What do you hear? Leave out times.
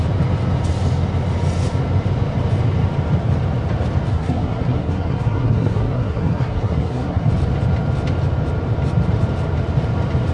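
Inside the cab of a CC 206 diesel-electric locomotive under way: a steady low rumble of the engine and wheels on the rails.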